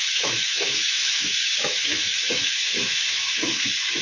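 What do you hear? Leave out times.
Marinated chicken and sliced onions sizzling as they fry in oil in a pot.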